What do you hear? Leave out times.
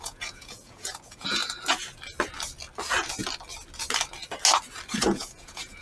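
Scattered light clicks and scrapes of chopsticks and a spoon working through food in a paperboard takeout box, with takeout containers being handled.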